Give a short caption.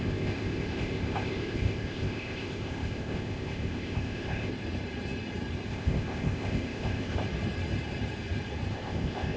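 An ETR 500 Frecciarossa high-speed train rolls slowly past.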